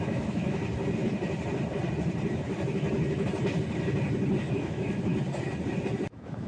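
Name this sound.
train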